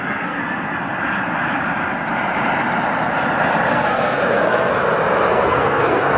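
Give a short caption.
Jet airliner's engines, a broad roar that grows steadily louder as the aircraft approaches and comes close.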